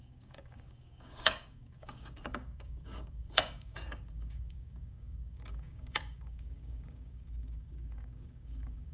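Hands handling and shifting a handcrafted wooden puzzle box: scattered light clicks and knocks, a few sharper ones spread through, over a faint low rumble.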